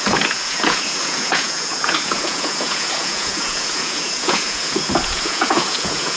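A steady high insect drone, with scattered light knocks and clicks.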